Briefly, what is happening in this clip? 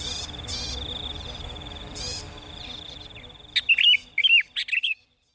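Sooty-headed bulbul calling.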